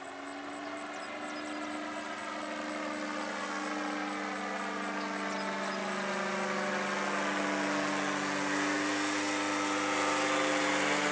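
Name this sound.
paramotor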